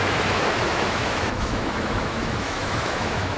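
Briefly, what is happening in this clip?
Water rushing and splashing along the hull of a Najad 390 sailing yacht under sail, with wind buffeting the microphone.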